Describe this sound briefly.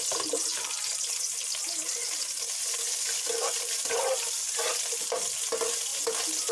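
Diced onion, garlic and chopped vegetables sizzling in hot oil in a wide metal pan. The steady frying hiss starts as the onion goes in. Through it a slotted spoon clinks and scrapes against the pan again and again as the food is stirred.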